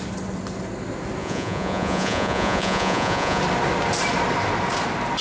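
A vehicle passing on the street outside, its noise swelling to a peak about halfway through and then fading, over a steady low hum, with a few light clicks.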